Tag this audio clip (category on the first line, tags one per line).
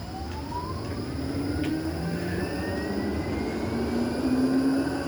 Sound effects > Vehicles
transportation
vehicle
tram